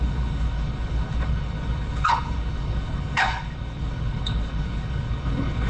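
Low steady background hum, with two short squeaks about a second apart near the middle, typical of a squeegee dragged over wet paint protection film on a car fender.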